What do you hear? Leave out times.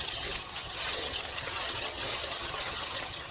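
Steady crinkling and rustling with many small clicks as ground pork and shiitake mushroom filling is mixed and packed by hand into rings of bitter melon.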